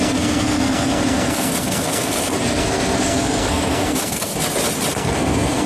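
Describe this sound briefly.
Automatic carton partition assembling machine running.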